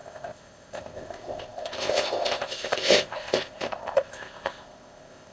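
Handling noise from a camcorder being picked up and moved: rustling with a string of knocks and clicks, loudest around the middle, then dying away.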